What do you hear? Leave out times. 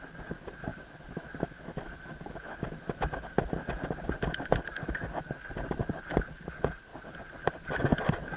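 Mountain bike ridden over a forest singletrack, heard from a head-mounted camera.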